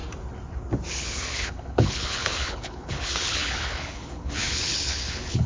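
Vinyl wrap film being rubbed down onto a truck hood in four long scraping strokes, with a few soft knocks between them.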